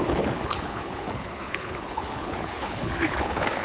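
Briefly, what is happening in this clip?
Skateboard wheels rolling over city pavement: a continuous rumble and hiss, with occasional sharp clacks as the board runs over cracks and bumps.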